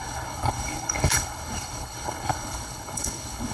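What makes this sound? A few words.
bird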